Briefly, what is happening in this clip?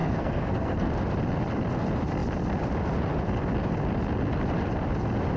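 Steady rush of wind on the microphone mixed with water and spray rushing past the hulls of a Hobie Tiger catamaran sailing fast, at about 16 to 19 knots.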